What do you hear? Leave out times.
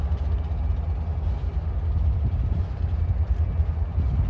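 Low, steady rumble of two EMD diesel road-switcher locomotives, a GP30 rebuild and a GP38, running slowly at the head of a freight train.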